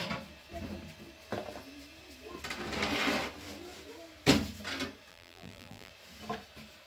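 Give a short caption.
Knocks and clicks of a thin wooden rolling pin and dough on a low wooden board as flatbread dough is rolled out and handled.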